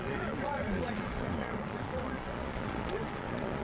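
Laughter and scattered voices inside a moving car's cabin, over steady road and engine noise.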